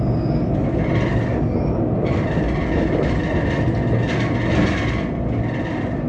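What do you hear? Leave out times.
Steady rumble of a tram running along its rails, heard from inside the car.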